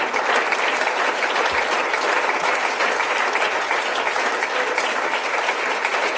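Congregation applauding: many hands clapping at a steady level.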